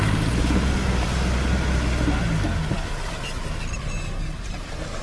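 Maruti Gypsy King's four-cylinder petrol engine working under load as the 4x4 drives through a muddy puddle, with water and mud churning under the tyres. The engine note drops and eases about three seconds in.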